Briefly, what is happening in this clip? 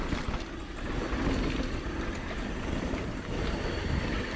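Mountain bike rolling fast down a loose gravel trail: tyres crunching over dirt and stones mixed with wind rushing over the camera microphone.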